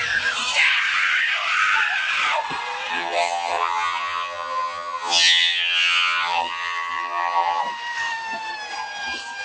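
Several people screaming in fright, their voices overlapping. In the second half one long high-pitched scream is held, dropping in pitch near the end.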